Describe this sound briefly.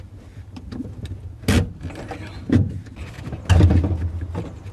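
Irregular clicks, knocks and rattles of a Nissan 240SX's plastic dashboard and its trim being handled and pushed into place in the car's cabin.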